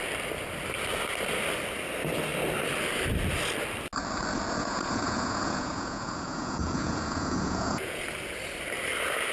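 Ice hockey skates scraping and carving on the ice in a continuous noisy rush, with a few sharp clicks of sticks and puck and a heavier thump about three and a half seconds in.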